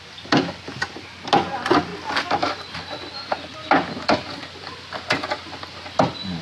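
Suzuki Celerio's plastic door-sill trim being pulled off by hand, its clips snapping loose and the plastic knocking in a string of about eight sharp clicks and knocks.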